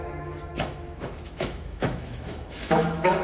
Straße des 17. Juni, Großer Stern, Berlin, Deutschland - Berlin; vor dem Tunnel zur Siegessäule
Vor dem Tunnel kommen Altsax und Tenorsax zum Spiel